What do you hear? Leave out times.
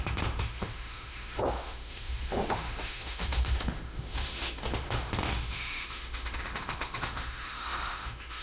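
Pages of a large hardcover photo book being turned and smoothed by hand: repeated paper swishes and rustles with scattered small taps and clicks.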